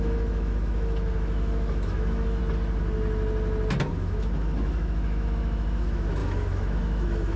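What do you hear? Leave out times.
Skid steer engine running steadily, heard from the operator's seat, with a whining tone that comes and goes and shifts in pitch as the loader arms are worked.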